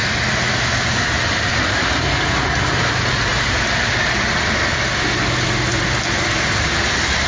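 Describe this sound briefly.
Heavy rain pouring down steadily, a dense hiss on trees and hard surfaces.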